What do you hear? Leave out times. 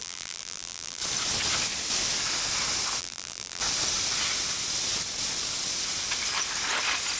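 Storm wind and rain as a storm comes in: a steady high hiss.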